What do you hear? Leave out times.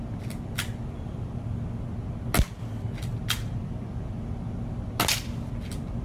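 Airsoft gun shooting BBs at an orange.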